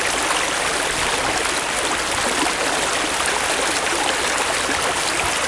Small river flowing into the Tevere river. Recorded in Città di Castello, Umbria, Italy. Hope you'll like it.
waterfall, flow, small, river, water, stream